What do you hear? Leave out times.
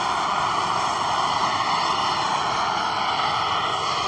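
Fumarole steam vent: a jet of steam blasting out of the ground under pressure with a loud, steady hiss.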